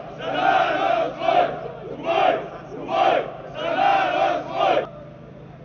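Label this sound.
crowd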